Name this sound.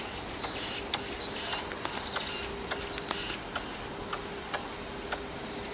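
ambience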